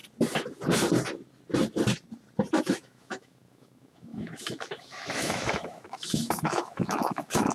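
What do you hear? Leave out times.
Hands opening a sealed box of trading cards: plastic wrap crinkling and tearing and cardboard scraping, in two longer stretches with scattered taps and clicks between.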